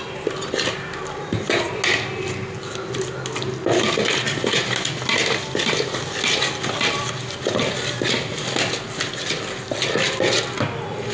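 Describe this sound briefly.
A metal spoon stirring a thick cornflour-and-spice paste in a steel bowl, with frequent irregular clinks and scrapes of spoon against the bowl.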